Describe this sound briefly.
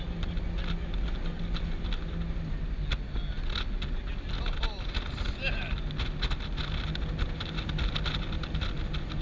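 Twin 825-horsepower engines of a high-performance powerboat running at speed under a heavy rush of wind and water.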